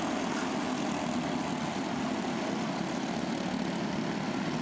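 Small four-stroke racing kart engines running steadily, a dense, even engine drone heard from the grandstand.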